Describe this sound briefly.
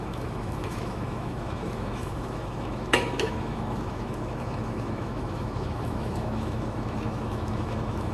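A few short metallic clinks of a spoon against a stainless-steel pot.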